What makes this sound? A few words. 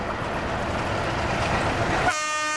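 freight train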